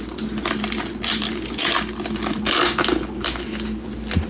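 A foil trading-card pack wrapper being torn open and crinkled by hand, an irregular run of crackles that is loudest about two and a half seconds in.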